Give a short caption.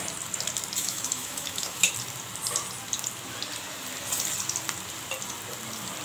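Soya-chunk and egg bonda batter deep-frying in hot oil in a kadai: a steady sizzle with frequent sharp crackles and pops.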